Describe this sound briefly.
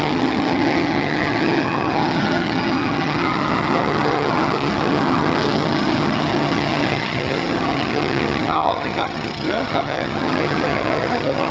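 Several racing kart engines running together as the pack laps the circuit, their notes overlapping and rising and falling with throttle through the corners.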